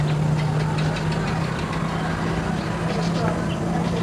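Steady low hum of an engine running at idle, with faint, scattered short high chirps over it.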